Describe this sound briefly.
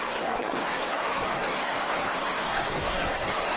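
Shallow rocky stream running steadily over river stones, with a few sharp knocks scattered through.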